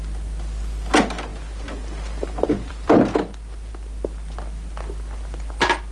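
A door being handled and shut: a few separate knocks and thuds, the loudest a little under three seconds in.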